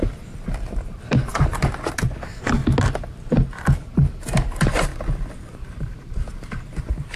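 A bearded dragon's claws clicking and scratching on artificial turf and the plastic wall of its enclosure as it walks and climbs: a run of irregular light taps from about a second in until about five seconds in, with a few more near the end.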